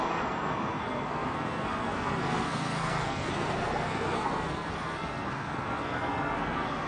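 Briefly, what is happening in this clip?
Jet airliner engines running at low taxi power.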